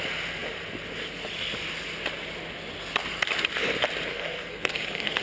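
Ice hockey play heard up close from the goal: skate blades scraping over the ice in a steady hiss, with a scatter of sharp clicks and knocks from sticks and puck, several in quick succession about three seconds in.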